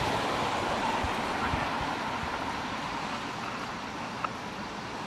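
Police SUV (Ford Explorer) driving past and away, its engine and tyre noise loudest at the start and fading steadily as it recedes. A single sharp click about four seconds in.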